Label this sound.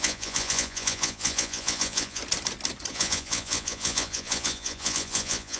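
typewriter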